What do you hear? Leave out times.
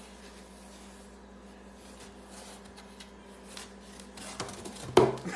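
Light scratching and rustling of a cat pawing in a cardboard box, over a steady electrical hum.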